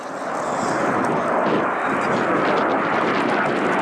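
A-10 Thunderbolt II's twin turbofan engines in a flyby: a loud jet rush that swells over the first second and then holds steady.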